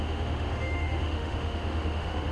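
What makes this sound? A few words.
train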